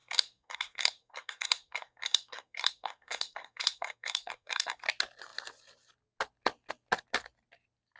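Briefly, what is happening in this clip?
Thin plastic Kinder Joy egg packaging and toy capsule crackling and clicking as they are handled and pried open.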